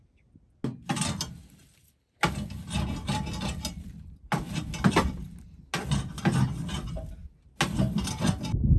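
Someone blowing into the open firebox of a small wood stove to fan the embers into flame: five long breaths of about a second each, with short pauses between them.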